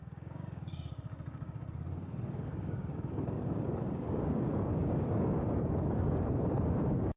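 Motorcycle engine running as the bike rides along, with wind and road noise building as it gathers speed. The sound cuts out abruptly near the end.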